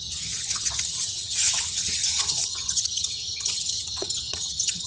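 Tall grass and leaves rustling and crackling as they are pushed through, a dense run of small crackles and snaps, loudest about two seconds in.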